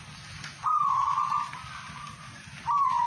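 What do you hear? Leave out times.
Caged zebra dove (perkutut) cooing.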